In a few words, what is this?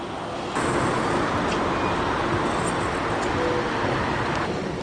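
city ambience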